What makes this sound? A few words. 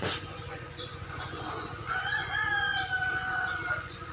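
rooster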